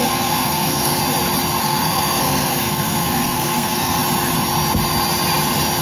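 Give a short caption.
Foredom flex-shaft rotary tool with a Saburrtooth carbide burr grinding cottonwood to round out a carved fish body. Its whine rises and falls in pitch as the burr bites and is eased off. A dust-suction vacuum runs with a steady hum underneath.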